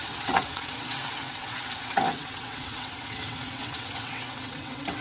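Onions and ginger-garlic paste sizzling in hot oil in a metal pot, stirred with a metal spoon that scrapes and knocks against the pan a few times.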